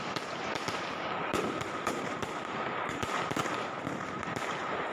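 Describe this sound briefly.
Diwali fireworks and firecrackers going off in a dense, continuous barrage of rapid bangs and crackles, with a steady thin high tone under them.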